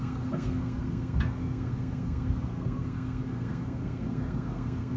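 Steady low mechanical hum of room background, with a faint click about one and a half seconds in.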